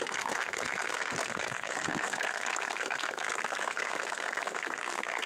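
Crowd of guests applauding steadily after the couple's kiss, with a few cheering whoops near the start.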